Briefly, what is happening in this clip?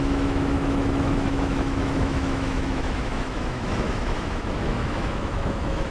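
Aprilia RS 125 single-cylinder four-stroke engine running steadily in fifth gear, buried in loud wind rush on the helmet microphone.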